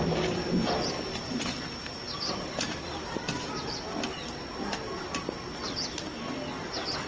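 Small birds chirping again and again, with a pigeon cooing in the first second. A few sharp clicks come from a steel slotted spoon on the iron wok as fried egg pakoras are lifted out of the oil.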